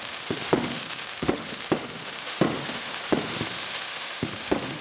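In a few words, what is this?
fireworks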